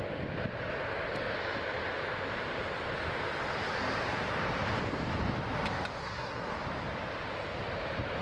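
Jet engines of an Airbus A320 airliner running at low power on the runway: a steady rushing noise that grows slowly louder.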